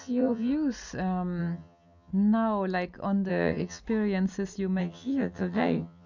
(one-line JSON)
{"title": "Tusimpe, Binga, Zimbabwe - now Binga can speak to the world...", "date": "2016-07-06 12:15:00", "description": "...part of an interview with Anthony Ncube from the Ministry of Women Affairs in Binga. Zubo Trust invited also its local partners and stakeholders to our workshop. Antony participated actively in the training. We recorded this interview during one of the one-to-one training sessions. I asked Antony about the joint work of the Ministry and Zubo Trust and, based on this, of his experience now during the workshop... he beautifully emphasises on the possibilities of listening to the inside ('monitoring') and speaking to the outside, representing Binga and the Tonga people...\na recording made during the one-to-one training sessions of a workshop on documentation skills convened by Zubo Trust; Zubo Trust is a women’s organization bringing women together for self-empowerment.", "latitude": "-17.63", "longitude": "27.33", "altitude": "605", "timezone": "GMT+1"}